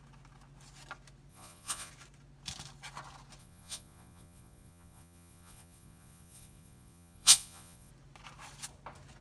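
Handling noises from a plastic stencil frame and stencil sheets being moved and set down on a table: scattered light taps and rustles, with one sharp click about seven seconds in. A faint steady low hum runs underneath.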